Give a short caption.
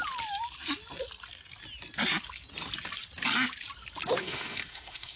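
Garden hose water running and trickling.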